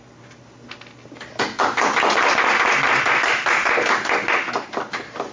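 A small audience clapping: a few scattered claps, then dense applause from about one and a half seconds in that thins out and dies away near the end.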